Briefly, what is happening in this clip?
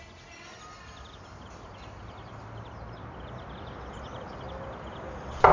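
Low hiss.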